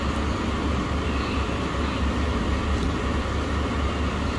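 Steady background noise of a restaurant dining room, a low rumble with an even hiss over it, and a faint click about three seconds in.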